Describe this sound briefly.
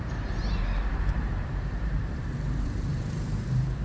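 A motor vehicle running nearby.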